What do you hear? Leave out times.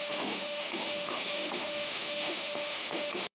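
Chopped onions, carrots, beans and capsicum sizzling in hot oil in a kadai, stirred with a wooden spatula that scrapes and taps the pan now and then, over a faint steady hum.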